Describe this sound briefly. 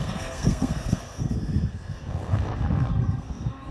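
Gaui Hurricane 550 flybarless RC helicopter in flight: a steady high whine from its drive, its tone rising and falling a few times as it manoeuvres.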